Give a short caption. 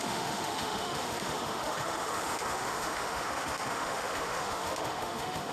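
Eicher tractor's diesel engine running steadily at constant speed, driving a borewell water pump by a flat belt from its pulley, with a fast, even run of firing pulses.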